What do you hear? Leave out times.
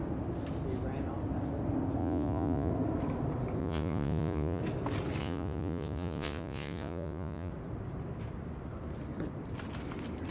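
Footsteps through dry leaf litter and twigs.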